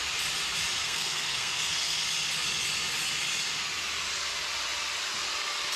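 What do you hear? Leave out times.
Power grinder buffing the zinc galvanizing off a steel frame joint to bare metal ready for welding: a steady abrasive hiss.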